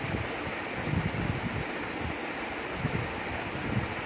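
Wind noise on the microphone: irregular low rumbles over a steady hiss, with no clear event.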